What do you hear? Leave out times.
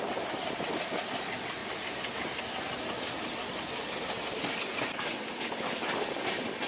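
Passenger train of LHB coaches running on the rails, heard from an open coach doorway, with the wheels' running noise mixed with rushing air.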